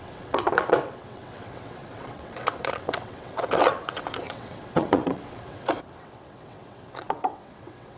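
A handful of light wooden knocks and clicks at irregular intervals: a board being handled and set against the wooden fence of a mortising jig.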